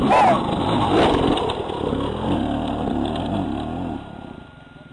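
Dirt bike engine revving up and down as it rides over a rough trail, loudest in the first second and a half. About four seconds in it drops to a quieter, steadier engine sound, and a sharp click comes near the end.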